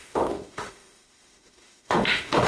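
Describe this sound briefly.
Pool balls knocking and clacking on a pool table in three short clusters of hits.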